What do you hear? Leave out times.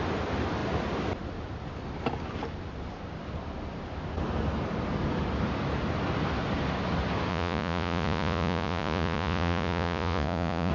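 River water rushing steadily over rocks and small rapids.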